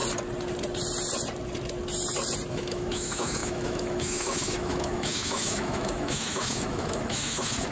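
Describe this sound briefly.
Sheet-fed die cutting and carton converting machine running.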